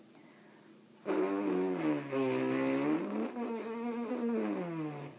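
Lip buzz through a brass mouthpiece visualizer, a bare rim with no cup, starting about a second in. The low buzzing tone sags in pitch, jumps up, holds, then drops again as the player aims the air stream up and down: aiming up lowers the pitch and aiming down raises it.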